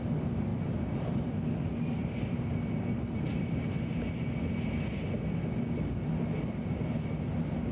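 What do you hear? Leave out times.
Cabin noise inside an N700 series Shinkansen car running at speed: a steady rumble of the wheels and running gear with a low hum, and a faint high whine that swells and fades a few times.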